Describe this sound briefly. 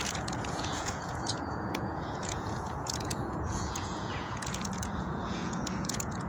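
Outdoor ambience on a walk.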